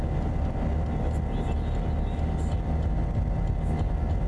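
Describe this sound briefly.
Steady drone of a car driving at highway speed, heard from inside the cabin: engine hum and tyre noise, with an even level and no changes.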